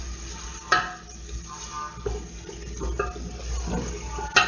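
Chopped onion and garlic sizzling in oil in an aluminium pressure cooker pot, stirred with a wooden spoon. Two sharp knocks of the spoon against the pot, about a second in and near the end.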